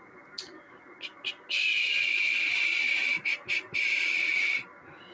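A few faint clicks, then a soft high hiss lasting about three seconds, broken twice briefly.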